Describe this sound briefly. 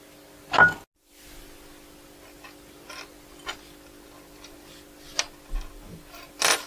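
A few light clicks and knocks of handling.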